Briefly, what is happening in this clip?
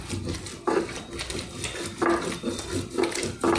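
Stone mano rubbed back and forth over a stone metate, grinding boiled chile cascabel and tomato into a wet paste: a wet, gritty stone-on-stone scraping in quick repeated strokes, with a few sharp knocks of the mano against the stone.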